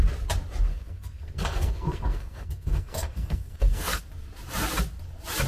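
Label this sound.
broom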